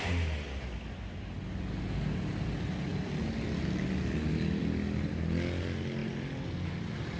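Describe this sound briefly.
Street traffic with jeepney diesel engines and motorcycles running and passing close by, their engine pitch rising and falling as they go.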